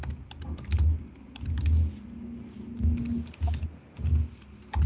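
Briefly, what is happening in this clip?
Typing on a computer keyboard: quick, irregular runs of key clicks, each with a dull thump.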